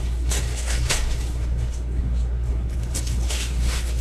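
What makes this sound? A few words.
card packs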